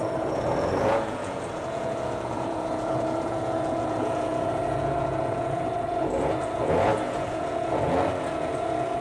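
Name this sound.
outboard motor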